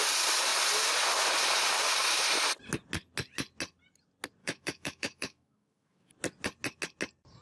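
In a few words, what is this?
gas torch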